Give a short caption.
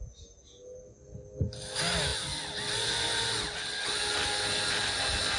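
A few handling knocks.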